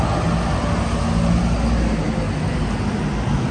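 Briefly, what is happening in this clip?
Double-decker bus driving past close by on the road, its engine running with a steady low hum over general traffic noise.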